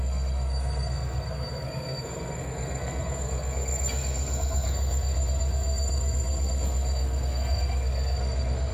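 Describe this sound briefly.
Norfolk Southern diesel-electric freight locomotives rolling slowly past at close range, their engines running with a deep, steady rumble.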